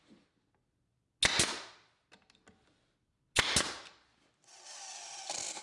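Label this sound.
nail gun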